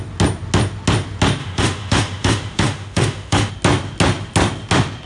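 Vonder claw hammer driving a nail into a wooden board: a steady run of sharp, evenly spaced strikes, about three a second.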